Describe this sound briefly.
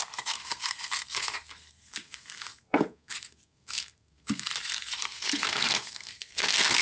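Brown paper bag being cut with scissors.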